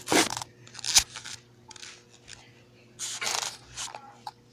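Handling noise from the camera being moved about: a few short, sharp rustling scrapes, the loudest just after the start, about a second in and again about three and a half seconds in, over a faint steady low hum.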